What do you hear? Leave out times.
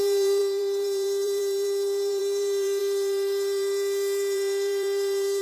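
STL-10 three-horn outdoor tornado warning siren sounding a steady, unwavering tone during a test. The tone holds one pitch throughout.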